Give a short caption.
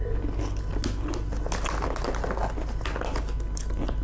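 Crunchy snack chips being bitten and chewed close to a mini microphone: irregular sharp crunches with chewing between them.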